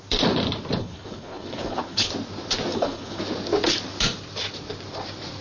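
A door shuts with a thud about half a second in. A run of sharp clicks and knocks follows as the switches and dials on a laboratory control panel are worked.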